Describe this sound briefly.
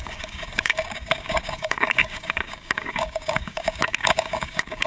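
Mountain bike rolling downhill over a rough dirt trail: irregular rattles, clicks and knocks from the bike, with tyre noise on the ground.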